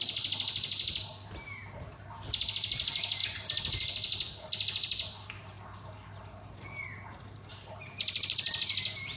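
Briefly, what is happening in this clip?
Brown prinia (ciblek gunung) singing its machine-gun 'ngebren' trill.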